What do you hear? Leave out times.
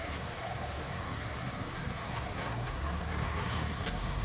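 Lifted Jeep Cherokee's engine running at low revs in a low, uneven rumble as it crawls over a rocky ledge in four-wheel drive, swelling as the throttle opens. A few sharp knocks come through, likely tyres or the underbody hitting rock.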